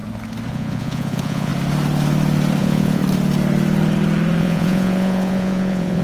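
Comp safari off-road car's engine running hard under load, wheels spinning in the mud; its pitch climbs slowly and then holds, getting louder about one and a half seconds in.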